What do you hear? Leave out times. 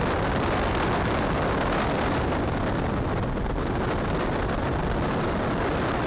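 138 bhp Caterham Roadsport's engine running hard at speed, heard from inside the open cockpit with heavy wind noise over the microphone.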